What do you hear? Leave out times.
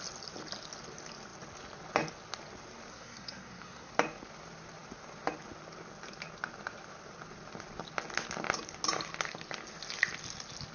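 Dal pakoras deep-frying in a metal wok of hot oil, a steady sizzle throughout.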